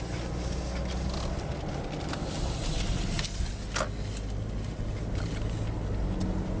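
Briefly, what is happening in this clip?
Car cabin noise.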